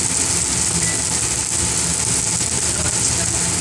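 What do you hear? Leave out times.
Pork belly strips and garlic cloves sizzling on a Korean barbecue grill plate: a steady frying hiss with fine crackles throughout.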